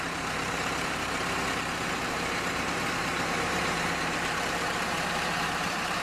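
Full-hydraulic core drilling rig's engine and hydraulic power unit running steadily with an even mechanical hum.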